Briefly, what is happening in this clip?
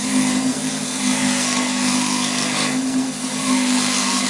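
Scroll saw running, its blade stroking up and down as it cuts a curved outline through a wood blank, with a steady motor hum under the cutting noise.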